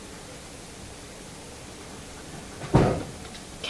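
Steady faint hiss, then a single sharp thump about three seconds in, followed by a couple of light clicks just before the end.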